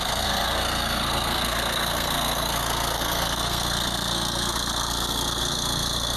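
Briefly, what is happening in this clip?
Tractor engine running steadily as it works a Nut Row Pro almond orchard implement, under a broad mechanical hiss.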